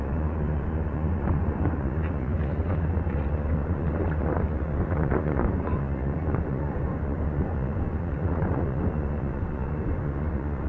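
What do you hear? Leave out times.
Steady outdoor rumble of a large engine, with a constant noisy background and some wind on the microphone.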